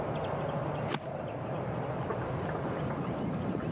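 A single sharp crack of a golf club striking the ball about a second in, over steady outdoor background noise.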